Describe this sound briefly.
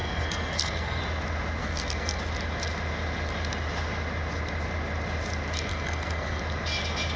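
Canadian-built single-cab diesel-electric locomotive idling at a standstill: a loud, steady low engine rumble, with faint light clicks now and then.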